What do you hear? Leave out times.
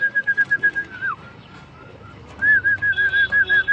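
A person whistling a warbling trilled call to bring racing pigeons into the loft.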